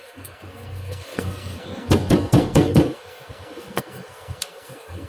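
Knocking on a door: a quick run of about five knocks about one and a half seconds in, then a single knock about three and a half seconds in.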